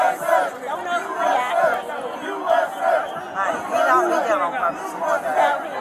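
A large crowd of many voices shouting over one another without a break.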